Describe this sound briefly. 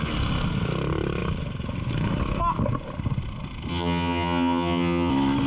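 Dirt bike engine ridden hard on a rough trail, its pitch climbing and dropping again and again as the throttle is worked.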